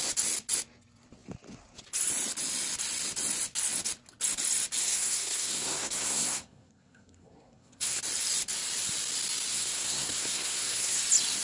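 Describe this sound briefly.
Gravity-feed paint spray gun hissing in repeated bursts as the trigger is pulled and released, with short breaks between passes.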